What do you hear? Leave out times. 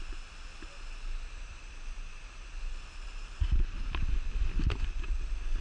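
Water falling and rushing over the rocks of a small double waterfall and creek, a steady hiss.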